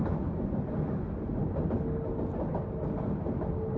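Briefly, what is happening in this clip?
R142A subway car heard from inside while it runs along the track: a steady rumble with wheel clatter on the rails.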